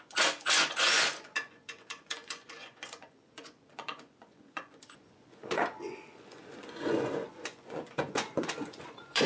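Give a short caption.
Steel tools and small machine parts clinking and knocking against the cast-iron body of a milling machine being taken apart: scattered sharp clacks, some in quick runs, with quieter pauses between.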